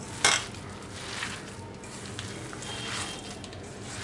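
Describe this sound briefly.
A hand kneading coarse, damp ground rice-and-chana-dal vada dough in a stainless steel bowl.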